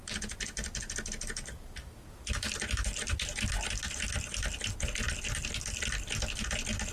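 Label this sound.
mechanical keyboard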